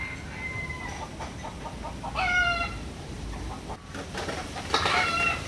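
Chickens calling: two short, pitched calls, one about two seconds in and one about four and a half seconds in.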